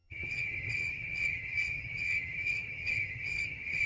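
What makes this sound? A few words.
cricket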